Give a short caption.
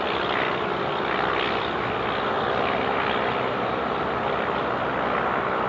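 An engine running steadily.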